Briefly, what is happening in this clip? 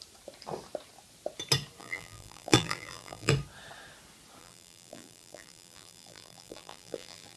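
A dog eating off a spoon, with soft chewing and mouth noises throughout.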